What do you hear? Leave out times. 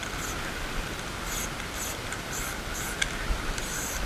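Aerosol spray paint can hissing in many short bursts over a low background rumble.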